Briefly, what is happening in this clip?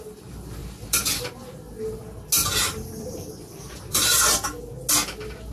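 Spatula stirring in a metal kadai on a gas stove, with a string of irregular scrapes and knocks against the pan.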